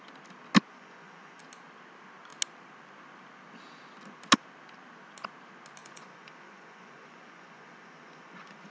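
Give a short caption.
Computer mouse and keyboard clicks.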